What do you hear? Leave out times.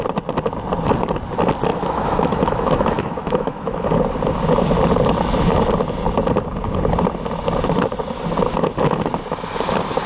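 Wind and road rumble on a bicycle-mounted action camera's microphone while riding, with frequent small knocks and rattles throughout.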